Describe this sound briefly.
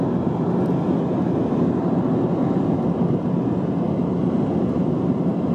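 Steady rumble of road and wind noise from a moving car driving alongside a moving freight train, with the train's running noise mixed in.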